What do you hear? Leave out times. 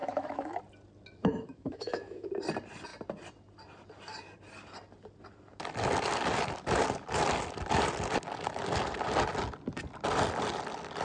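Breakfast-making sounds: water poured into a plastic cup, clinks and knocks of dishes and utensils, clicks at a toaster, and long stretches of rushing or crinkling noise, the last of them as aluminium foil is wrapped round food.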